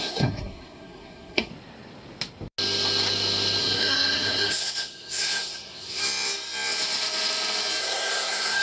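A few light knocks, then, after an abrupt break about two and a half seconds in, an electric power tool runs steadily on wood with a rasping edge to its sound.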